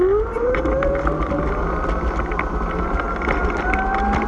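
Glion Dolly electric kick scooter riding on asphalt: its electric motor whines, the pitch rising as the scooter gathers speed in the first second or two and then holding, over a steady rumble from its solid honeycomb tires and wind on the microphone. Scattered light clicks and knocks come from the tires going over bumps and cracks in the pavement.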